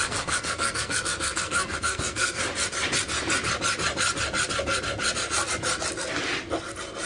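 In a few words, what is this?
sandpaper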